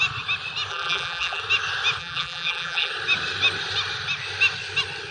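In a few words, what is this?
birds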